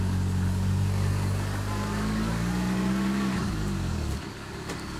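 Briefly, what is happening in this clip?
Engine of a homemade off-road buggy heard from inside its cab, revving up and easing off again and again as it drives through deep mud.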